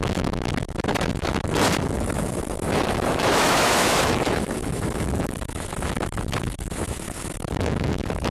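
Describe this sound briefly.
Wind rushing hard over the microphone while hanging in a sling beneath a flying helicopter.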